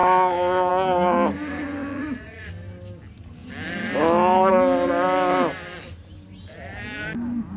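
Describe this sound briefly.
Cattle bawling in a pen.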